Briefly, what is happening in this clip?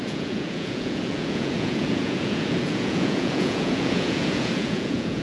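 Ocean surf on a sandy beach: a steady rush of waves that swells now and then, with some wind mixed in.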